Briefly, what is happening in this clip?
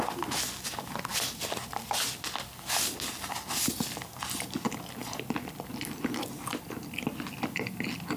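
Close-up mouth sounds of soft compressed cotton candy being chewed.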